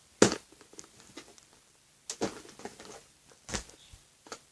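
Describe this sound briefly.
Scattered handling noises: short clicks and knocks and brief bursts of crinkling and rustling, with quiet gaps between.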